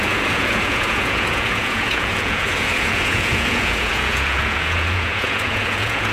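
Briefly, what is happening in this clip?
Heavy rain pouring steadily onto a flooded street.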